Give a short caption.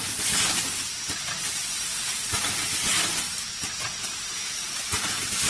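Automatic bag packing machine running its cycle: a sharp clack.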